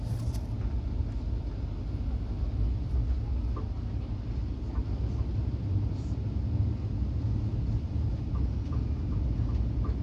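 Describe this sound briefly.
Inside a moving KA Gajayana passenger train: the carriage running along the rails with a steady low rumble.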